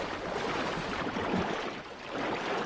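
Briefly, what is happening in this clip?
Sea water splashing and rushing as a pod of dolphins breaks the surface at speed.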